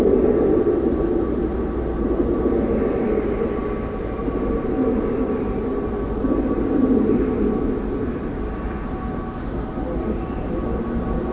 The 'Ear of Dionysius', an ancient artifical cave in Siracusa, Sicily: doves, ambience, siren sounds from the town.
TASCAM DR-2d, internal mics